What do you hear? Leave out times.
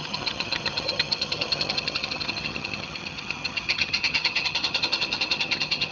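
Roundhouse Jack 0-4-0 live-steam garden-railway locomotive chuffing in a fast, even rhythm as it runs past hauling a train of sand wagons.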